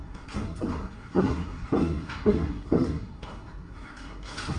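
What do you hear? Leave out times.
Building-work noise.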